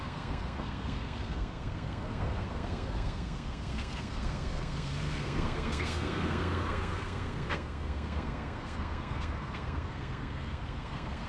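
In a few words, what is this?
traffic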